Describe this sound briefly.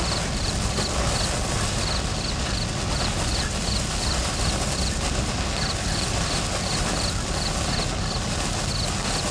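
A neon sparkler burning with a steady fizzing hiss.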